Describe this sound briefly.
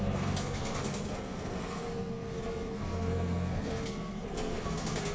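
City bus running, heard from inside the passenger cabin.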